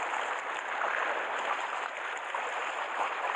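Sea waves washing and splashing against a rocky shore: a steady hiss of moving water with small splashes scattered through it.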